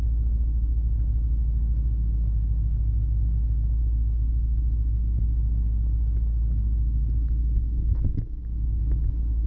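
Flexwing microlight's engine running steadily as a low drone, with a brief bump and dip in level about eight seconds in.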